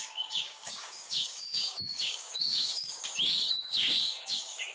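Small birds chirping busily, several short chirps a second, with a few clear whistled notes partway through.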